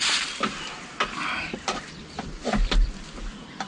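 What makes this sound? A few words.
dishes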